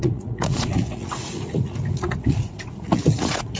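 Inside a moving car: a steady low rumble of engine and road, with irregular light knocks and rattles as it rolls slowly.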